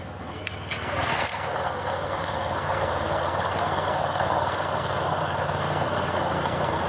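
Small motorcycle engines running steadily at low speed, a constant-pitch drone with a rushing noise over it. There is a brief knock about one and a half seconds in.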